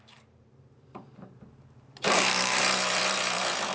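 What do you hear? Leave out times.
Milwaukee M12 Fuel 1/4-inch hex impact driver running bolts into a liftgate hinge bracket in two bursts.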